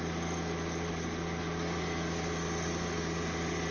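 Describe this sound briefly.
John Deere 1025R compact tractor's three-cylinder diesel engine running steadily at high speed.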